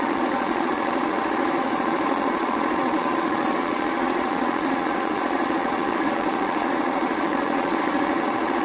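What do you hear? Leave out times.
An 8mm film projector running with a steady mechanical whir and hum.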